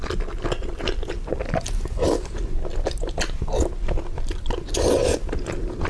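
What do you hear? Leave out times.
Close-miked chewing of soft, sticky food, with dense wet mouth clicks and smacks and a couple of louder slurps.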